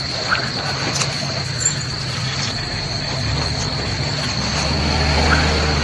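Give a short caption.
Outdoor ambience: a steady high insect drone with short bird chirps now and then, and a few faint clicks of paper being folded.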